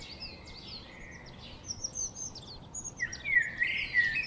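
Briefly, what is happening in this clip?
House sparrows chirping: a steady run of short repeated chirps.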